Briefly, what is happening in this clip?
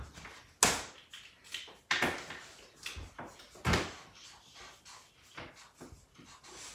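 Felt-tip markers scratching in short strokes on paper, mixed with scattered taps and knocks of markers and hands on a wooden table.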